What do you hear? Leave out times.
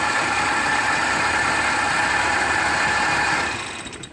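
The fuel-injected engine of a Moskvich 2140 running steadily.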